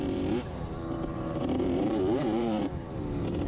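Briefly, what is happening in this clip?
Dirt bike engine at high revs, its pitch climbing and falling again and again as the rider accelerates, shifts and backs off, with several quick drops and flares of revs.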